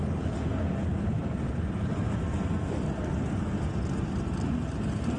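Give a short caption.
A pack of BriSCA F1 stock cars racing, their V8 engines running loud and continuous as the field laps the track.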